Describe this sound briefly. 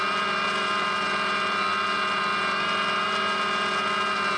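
DJI Phantom quadcopter's motors and propellers whining steadily at close range, the whine wavering slightly in pitch as the drone holds its flight.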